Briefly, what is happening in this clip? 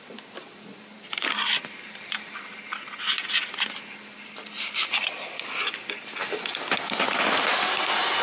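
Model railway train running on the layout's track: a faint steady hum.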